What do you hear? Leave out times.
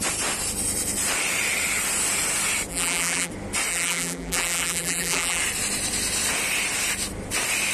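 Refrigerant gas from an R-22 cylinder rushing through a window AC condenser coil during a flush: a loud, steady hiss as the gas blows dirt and oil out of the tubes. The hiss is cut off briefly again and again as a hand closes the outlet pipe.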